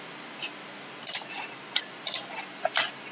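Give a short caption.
Computer mouse clicking: about nine short, sharp clicks at irregular intervals, some in quick pairs like double-clicks.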